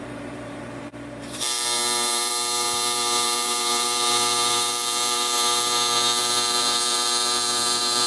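AC TIG welding arc on aluminium with 4043 filler rod at 140 amps: after a faint click, the arc strikes a little under one and a half seconds in and runs as a steady, loud buzz with a bright hiss.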